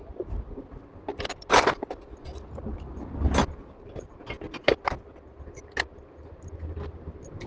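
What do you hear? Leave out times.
Small metal engine parts and tools clinking, tapping and scraping against a motorcycle engine's aluminium crankcase as it is assembled by hand, in irregular sharp clicks.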